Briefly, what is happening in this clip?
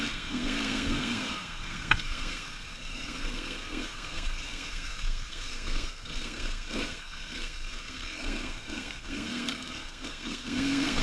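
Suzuki RM-Z450 four-stroke single-cylinder dirt bike engine with an Akrapovič exhaust, revving up and easing off again and again as it climbs a rough, rocky track.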